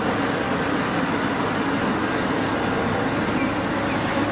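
Caterpillar 6015B hydraulic mining excavator's diesel engine running steadily under load while it dumps a bucket of sand into a haul truck, with a low hum under a dense, even noise.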